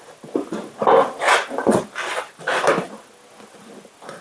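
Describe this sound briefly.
Screwdriver prying a snowblower tire's rubber bead over its steel rim.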